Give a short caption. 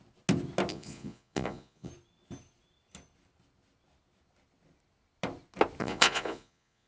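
Thread being sawed back and forth behind chrome plastic emblem letters to cut through their foam adhesive tape, with irregular scratchy rasps and clicks as the letters come loose.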